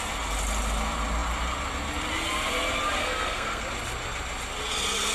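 Steady road and engine noise of a moving car, picked up by a dashcam microphone inside the cabin, with an engine note rising about halfway through and traffic noise swelling a little near the end.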